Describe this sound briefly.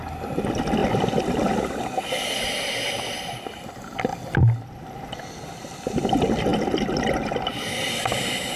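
Scuba regulator breathing heard underwater.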